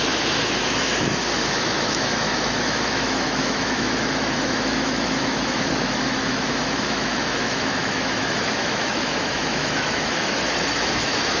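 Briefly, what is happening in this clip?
Twin-turbo Nissan 350Z's V6 idling steadily.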